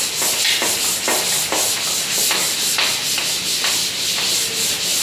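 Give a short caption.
Writing by hand during a lecture: irregular short scratchy strokes.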